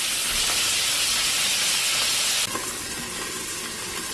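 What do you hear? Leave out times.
Zucchini slices and chopped onion sizzling in oil in a frying pan.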